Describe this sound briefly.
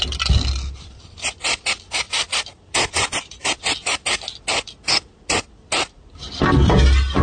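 Hand work on a seized carburettor being stripped for cleaning: metal parts clinking, tapping and scraping.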